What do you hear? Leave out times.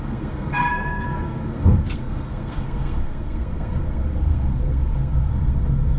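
Electric tram, a Bombardier Flexity Classic, heard from inside the cab end.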